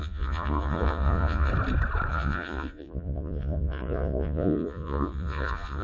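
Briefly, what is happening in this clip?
Muffled underwater water noise heard through a GoPro's waterproof housing while snorkeling: irregular gurgling and sloshing.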